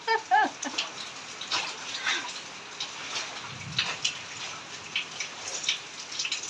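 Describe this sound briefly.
Steady rain falling, with irregular splashes and drips of water as clothes are hand-washed and wrung out in plastic basins.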